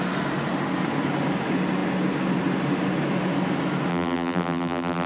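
Ford Focus 1.0 EcoBoost three-cylinder petrol engine idling steadily while still cold, heard from inside the cabin, with the even hiss of the heater fan blowing over it.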